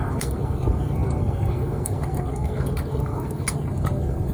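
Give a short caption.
A cat eating wet food from a plate, with scattered small clicks of chewing and licking over a steady low rumble.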